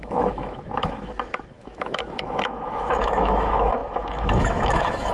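Fat bike ridden over a rocky, icy water crossing: irregular clicks and knocks from the bike and its tyres going over stones, with a heavier low rumble near the end.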